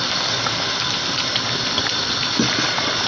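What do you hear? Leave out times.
Solyanka meat soup coming to the boil in a wide pan, a steady bubbling hiss with many small pops.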